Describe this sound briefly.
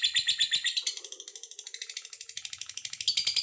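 Lovebird ngekek.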